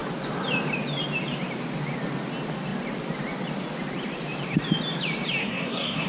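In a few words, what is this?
fish splash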